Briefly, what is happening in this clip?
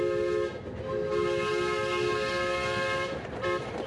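Miniature 15-inch gauge live-steam train rolling along its track with a steady clatter of wheels on rails.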